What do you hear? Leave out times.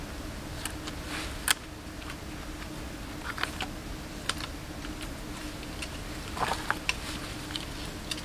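Scattered irregular clicks and knocks of wooden poles and loose soil being handled and set down, over a steady low hum.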